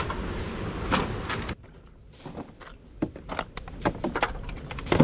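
Wind and surf haze with a few sharp clicks, then after an abrupt cut about one and a half seconds in, a string of light clicks, knocks and crinkles as aluminium cans and other litter are picked off stones and dropped into a black plastic bin bag, the loudest knock near the end.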